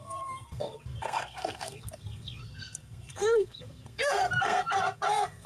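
Domestic hen clucking in the nest box: a few faint scattered calls, then a run of louder, evenly spaced clucks about two a second over the last two seconds.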